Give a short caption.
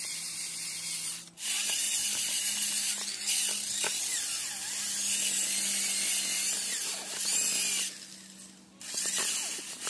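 A small electric power tool running steadily on wood in several stretches, breaking off briefly a few times between them.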